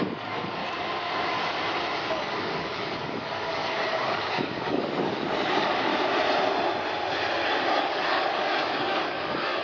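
Airbus A380's four turbofan engines at takeoff power as the airliner rolls, lifts off and climbs: a steady rushing jet noise that grows louder around the middle as the aircraft passes.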